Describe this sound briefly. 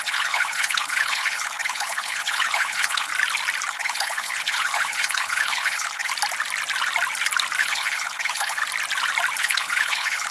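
Gentle flowing water trickling and splashing lightly, a steady, unchanging flow.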